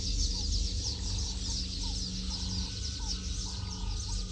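Wild birds calling: a dense run of rapid, high, falling chirps with shorter lower calls repeating irregularly, over a steady low rumble.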